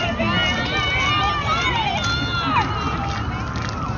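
Several voices from the players and spectators calling out and cheering at once, some in long rising and falling shouts, over a steady low rumble.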